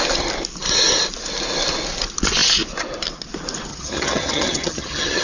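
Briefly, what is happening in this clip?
A fly reel and fly line being handled.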